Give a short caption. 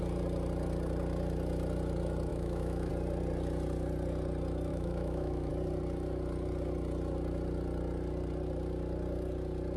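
Honda GX200 single-cylinder four-stroke engine driving a ketinting long-tail propeller on a wooden jukung boat.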